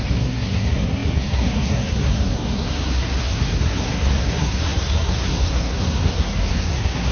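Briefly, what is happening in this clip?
Steady city traffic on a rain-wet road: cars, motorbikes and a bus passing, engines rumbling low with tyres hissing on the wet asphalt, swelling and fading as each goes by.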